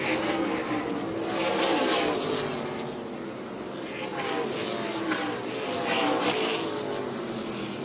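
Several NASCAR stock cars' V8 engines racing around a short oval, the engine pitch rising and falling as cars pass and accelerate through the turns. It swells loudest about one and a half seconds in and again near the end.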